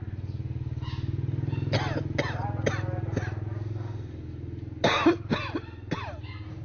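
A low, steady engine hum, like a motor idling, runs throughout. Over it come two runs of four short, sharp calls about half a second apart, each falling in pitch. The first run starts about two seconds in and the louder second run about five seconds in.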